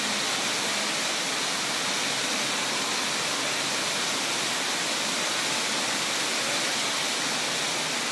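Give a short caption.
Many vertical fountain jets splashing down into a shallow pool: a steady rush of falling water.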